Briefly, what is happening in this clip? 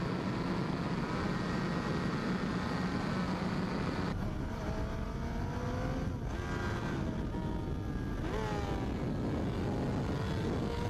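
Honda CBR600RR inline-four engine pulling at highway speed, heard from on the bike over heavy wind rush. Its pitch rises and falls with the throttle.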